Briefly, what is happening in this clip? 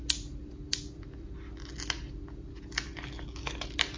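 Stickers and their backing paper being handled and peeled from a sticker sheet: a string of irregular sharp paper crackles and snaps. A steady low hum runs underneath.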